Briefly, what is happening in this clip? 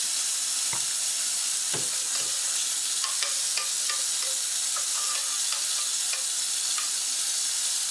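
Kitchen tap water running steadily into a sink while a pot is scrubbed, with a few sharp knocks and clinks of the pot.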